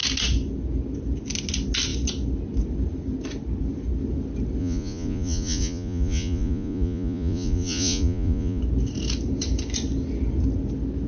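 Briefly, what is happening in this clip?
Kitchen knife cutting raw carrot, potato and green pepper in the hand.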